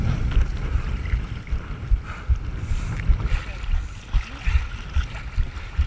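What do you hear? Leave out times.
Wind buffeting the windsurfer's boom-mounted camera microphone in an uneven low rumble, with water sloshing and splashing around the board and rig in shallow water.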